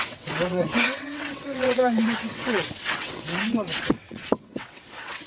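A voice in long, wavering held notes, without clear words. Under it is the scraping of a rocking stone grinder crushing sprouted maize (guiñapo) on a stone batán, with a few sharp knocks about four seconds in.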